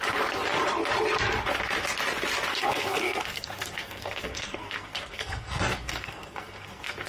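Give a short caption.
Coffee beans rattling and clicking as they are spooned and poured into the metal bowl of an electric blade coffee grinder.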